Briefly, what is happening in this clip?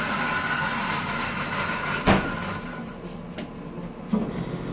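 Cafection Innovation Total 1 bean-to-cup coffee machine starting a drink. Its motor runs with a steady whirring grind that starts just after the selection and grows louder a moment later.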